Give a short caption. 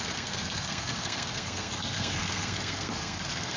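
Steady outdoor background noise at night.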